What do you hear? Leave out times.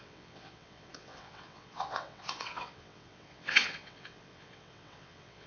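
Plastic packaging being handled: scattered clicks, light knocks and rustles as a clear plastic smartwatch box is taken apart and its insert set down on a table.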